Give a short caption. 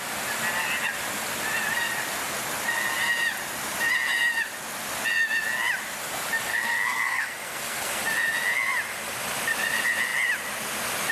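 Steady rushing noise.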